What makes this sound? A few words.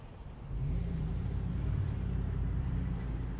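car engine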